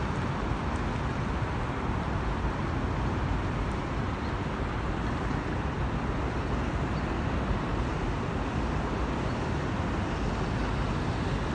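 Steady outdoor background rumble of distant road traffic, with no distinct events.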